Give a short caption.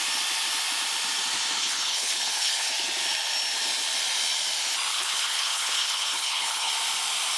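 Electric mixer grinder blending muskmelon, nuts and ice into juice.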